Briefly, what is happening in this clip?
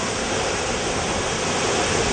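Waterfall: water pouring down a rock face and crashing onto the rocks below, a steady rushing noise.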